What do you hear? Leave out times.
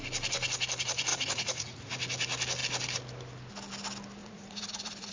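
Small metal drill-gearbox parts and screws clicking and clinking as they are handled and set down.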